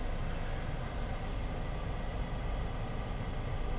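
Steady low rumble inside a car cabin as the car rolls slowly backwards in neutral, its engine idling and its tyres turning on the road.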